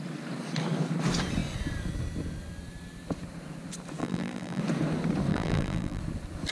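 Cast with a baitcasting reel: a few sharp clicks from the reel and a faint whine that slides down in pitch for about a second as the spool spins out, over a low rumble of wind and water noise.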